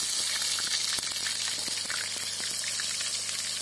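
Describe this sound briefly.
A low steady hum.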